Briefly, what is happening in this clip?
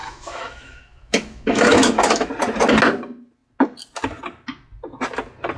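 Handling noise on the hollow plastic base of a Cricut Expression cutting machine: needle-nose pliers clicking and scraping as the rubber foot caps are pried out of their holes. Scattered clicks throughout.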